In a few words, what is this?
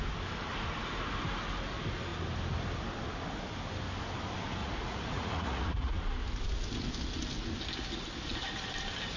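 wind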